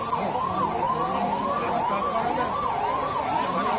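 Emergency vehicle siren sweeping up and down about twice a second, over steady low noise.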